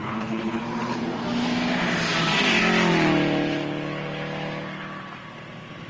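Subaru Impreza WRX STI's turbocharged flat-four engine passing at speed on a race track: the note climbs as the car accelerates toward the microphone, is loudest about three seconds in, then drops in pitch as the car goes by and fades away.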